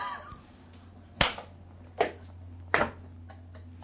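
A woman laughing, then three sharp hand claps spaced a little under a second apart.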